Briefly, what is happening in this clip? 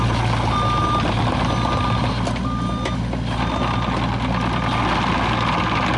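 A Bobcat E26 mini excavator's diesel engine running steadily while the machine travels on its rubber tracks.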